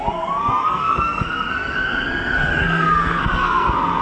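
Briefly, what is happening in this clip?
Emergency vehicle siren starting up with a sharp rise.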